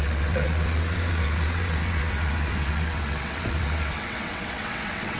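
Diesel engine of a JCB backhoe loader idling with a steady low hum. The hum drops away sharply about three and a half seconds in.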